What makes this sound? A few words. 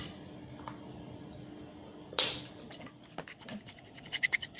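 spoon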